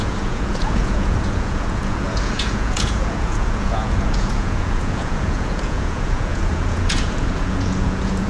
Jūrmala, Latvia, empty sport hall
after a rain. waters dripping on metallic constructions. Majori Sport Hall: Recognition at the Award of Latvian architecture 2007
Nomination for Russian architecture prize Arhip 2009.
Shortlisted at EU prize for Contemporary architecture - Mies Van Der Rohe Award 2009